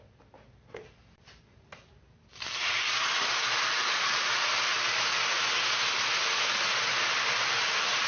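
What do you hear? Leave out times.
Beef stir fry sizzling on a hot sizzler plate.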